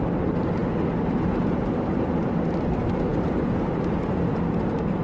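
Steady engine and road noise inside the cabin of a 1988 Buick Electra Estate station wagon cruising down a street, from its V8 engine and tyres.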